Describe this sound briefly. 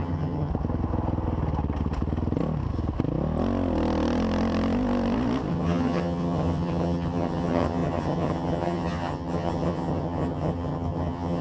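Four-stroke dirt bike engine running hard under race load.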